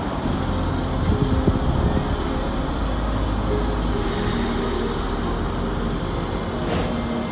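Keisei 3000-series electric commuter train at a station platform: a steady hum of its running equipment with several faint steady tones, and a short click about six and a half seconds in.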